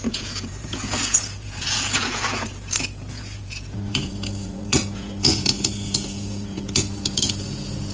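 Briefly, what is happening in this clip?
XPS foam pieces and thin wooden templates being handled and slid on the metal table of a hot-wire foam cutter: scratchy rubbing and sharp clicks.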